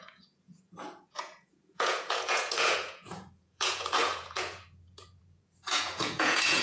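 AA batteries being pressed into the spring contacts of a hollow plastic toy's battery compartment: short clusters of clicks and plastic rattles.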